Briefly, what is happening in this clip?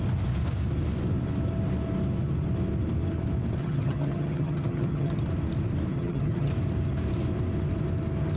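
Boeing 787-9 cabin noise during the takeoff roll: jet engines at takeoff thrust over a low, steady rumble.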